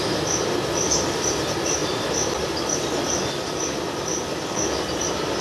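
A cricket chirping faintly and steadily, short high chirps two or three a second, over low room hiss.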